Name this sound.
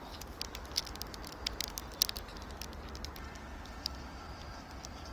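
rustling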